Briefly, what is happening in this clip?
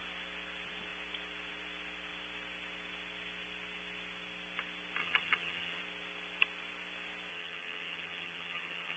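Barn owl owlets in the nest cavity.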